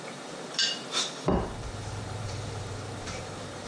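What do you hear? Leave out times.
Dishes and cutlery clinking in four short bursts: a metal spoon and a china plate being handled.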